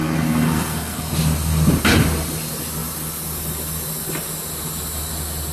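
Powder-coating chamber running with a steady low hum and hiss. A single sharp click comes about one and a half seconds in, and a faint tick a couple of seconds later.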